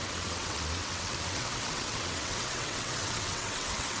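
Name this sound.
wind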